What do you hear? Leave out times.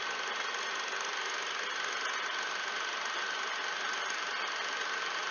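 Film projector running steadily, with a constant high whine over its mechanical running noise.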